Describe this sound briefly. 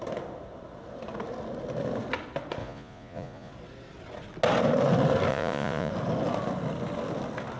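Skateboard wheels rolling on concrete.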